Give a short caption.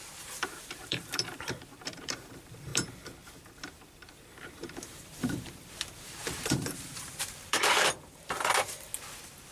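Metal clicks and knocks as a brass workpiece is repositioned and clamped in a mini lathe's chuck.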